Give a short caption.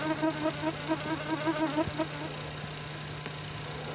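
Insects chirping in a steady high-pitched drone.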